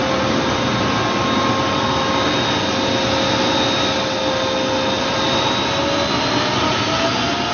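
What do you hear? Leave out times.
Model jet turbine in a BVM Super Bandit running on a ground test, a high whine over a steady rushing roar.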